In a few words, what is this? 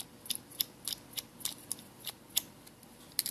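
screwdriver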